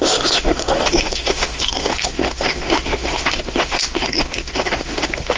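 Close-miked chewing of a mouthful of stir-fried broccoli and vegetables: a steady run of irregular wet, crisp crunches and mouth clicks.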